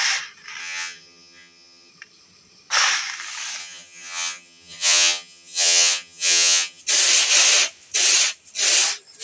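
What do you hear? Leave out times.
Raw rice swishing across a woven bamboo winnowing tray as it is rocked and tossed to clean the grain.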